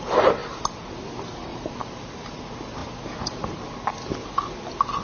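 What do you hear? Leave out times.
Close-miked eating of a soft chocolate cake.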